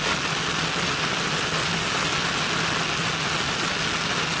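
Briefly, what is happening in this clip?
Cessna 172N's four-cylinder Lycoming engine and propeller running steadily in flight, heard from a camera mounted outside the aircraft, so a constant rush of wind noise lies over the engine drone.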